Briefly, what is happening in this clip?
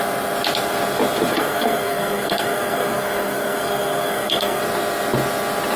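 Computer mouse button clicks, several in quick press-and-release pairs, over the steady hum of the running Power Macintosh 7500.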